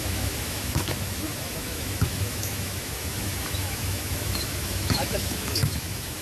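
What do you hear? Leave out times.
A volleyball being hit back and forth.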